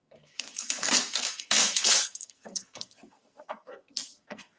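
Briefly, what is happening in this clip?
Blue shipping tape being peeled off the plastic casing of a new inkjet printer, in several crackly ripping pulls.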